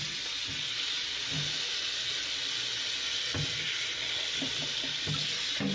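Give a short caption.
Kitchen tap running onto cut green beans in a plastic colander in a stainless-steel sink: a steady splashing hiss with occasional short knocks.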